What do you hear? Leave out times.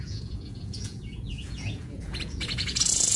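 Caged songbird giving short chirps and calls.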